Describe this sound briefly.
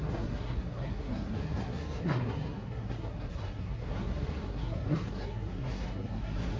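Ford E-Series van driving up onto a wooden-deck flatbed trailer: a steady low engine rumble with a few knocks and clunks as its tyres roll onto the ramps and deck boards.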